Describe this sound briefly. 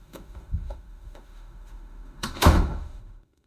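A run of knocks, thuds and clatter over a low rumble.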